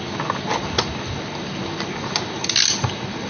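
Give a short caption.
Hands handling a small shrink-wrapped cardboard box: scattered light clicks and plastic crinkles as the wrap is worked loose.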